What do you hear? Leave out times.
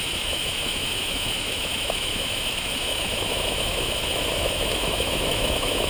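Steady hiss of a trail camera's microphone.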